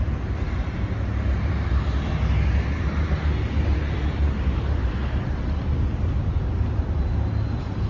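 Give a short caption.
Road traffic running by steadily: a low engine and tyre rumble.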